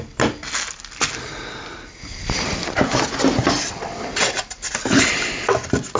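Unboxing handling noise: a Blu-ray player with foam packing being lifted out of its cardboard box, with irregular rustling, scraping and a few knocks of cardboard, foam and plastic.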